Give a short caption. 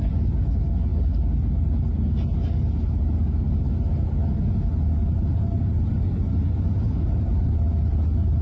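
Loud, steady low rumble of a ferry under way, heard on board: the ship's engines and hull running at cruising speed.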